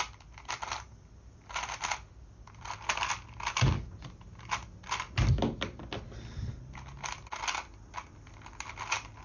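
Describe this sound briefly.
A 3x3 speedcube being turned by hand: bursts of rapid plastic clicking and clacking as its layers are turned, broken by short pauses, with a few louder knocks.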